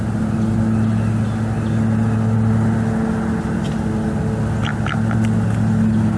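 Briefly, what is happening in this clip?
A steady, low engine drone that swells and fades.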